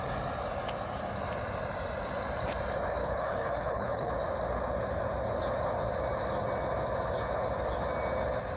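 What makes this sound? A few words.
truck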